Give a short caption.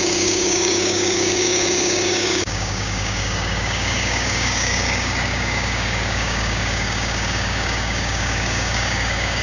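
CAT track tractor's diesel engine running steadily under load as it pulls a fertilizer applicator toolbar through the field, with a steady whine-like tone over the engine.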